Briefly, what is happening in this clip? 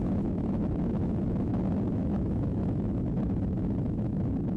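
Loud, steady low rumble of a jet airliner's engines and rolling noise heard from inside the cabin during the takeoff roll.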